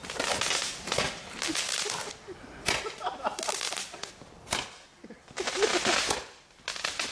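Handheld Roman candle firework going off: a hissing, crackling fizz broken by four sharp pops, one about every second and a half to two seconds, as each charge fires.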